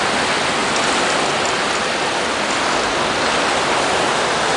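Ocean surf churning and washing around the rocks below, a steady rush of water.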